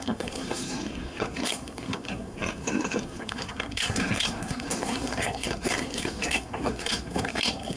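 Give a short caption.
Close-miked chewing of a whole cooked webfoot octopus.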